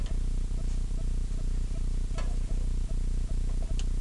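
A fork scraping and prying at cheese-stuck nachos in an air fryer basket, a few light scrapes and clicks. Under it runs a steady low electrical hum, which is the loudest sound.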